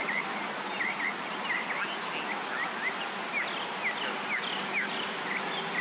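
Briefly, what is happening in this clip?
Outdoor ambience with a steady background hiss and series of short, high chirping bird calls throughout.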